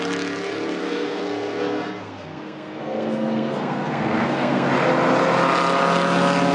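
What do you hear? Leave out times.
Engines of pre-1935 Grand Prix racing cars passing on the track.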